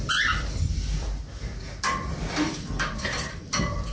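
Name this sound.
cockatiel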